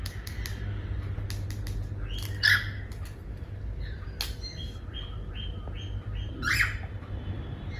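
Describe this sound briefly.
Cockatiels calling.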